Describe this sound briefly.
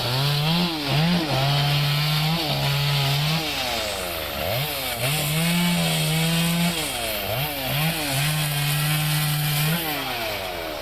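Two-stroke gasoline chainsaw running while cutting through the limbs of a felled tree.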